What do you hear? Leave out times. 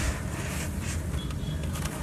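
Hands crumbling lumps of charcoal sand cement, grit and powder pattering down into a plastic tub of water and wet sand, with a few sharper crunches, over a steady low rumble.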